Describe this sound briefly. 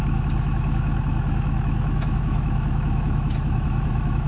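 Tow truck engine idling steadily close by.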